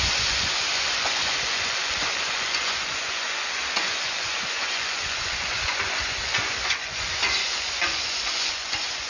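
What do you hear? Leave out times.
Stir-fry sauce sizzling and steaming as it hits broccoli and beef strips on a hot Blackstone griddle.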